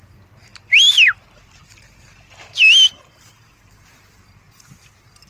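Three short, loud whistles about a second and a half apart, each rising then falling in pitch.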